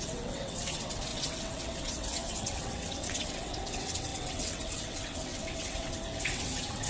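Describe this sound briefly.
Water running from a wall tap, with steady splashing and many small drips and splashes on a tiled floor.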